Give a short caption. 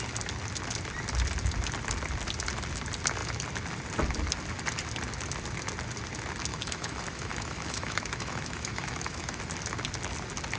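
Rainstorm: rain falling steadily.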